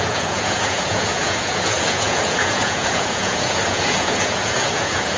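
Steady hiss of heavy rain, with a couple of faint clicks.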